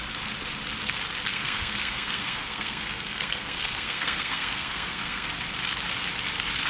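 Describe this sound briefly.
City street ambience at night.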